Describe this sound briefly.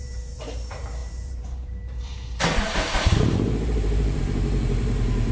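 A 2007 Subaru Impreza WRX STI's turbocharged flat-four starts through a muffler-delete exhaust, with the muffler cut off and straight pipe welded in.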